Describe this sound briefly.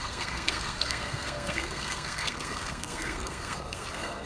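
Steady trickling of water.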